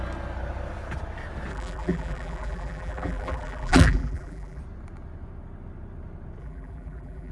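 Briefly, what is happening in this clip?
Volvo FH460 truck's 13-litre six-cylinder diesel idling with a steady low hum, heard from inside the cab.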